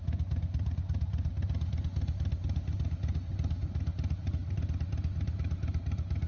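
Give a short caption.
Harley-Davidson FXSB Breakout's V-twin engine idling steadily, a loud, deep exhaust beat of rapid even pulses.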